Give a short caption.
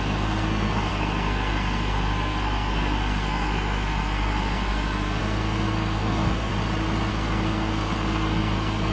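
Kubota compact tractor's diesel engine running steadily under load while its front loader lifts a log. The engine note shifts slightly in pitch a few times.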